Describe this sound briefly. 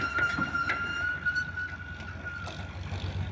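Eicher tractor's diesel engine running with a steady low rumble as it pulls its trailer away over dirt.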